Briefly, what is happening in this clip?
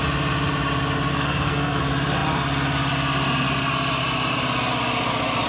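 Pulling truck's diesel engine running flat out under heavy load while dragging a weight-transfer sled, its note held steady and loud throughout the pull.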